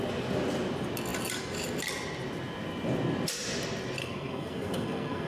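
Metal hand tool clicking and scraping against an old Flohr-Otis elevator call-button faceplate as it is worked loose from the wall, with a few sharp metallic clinks, the loudest nearly three and a half seconds in, over a steady background hum.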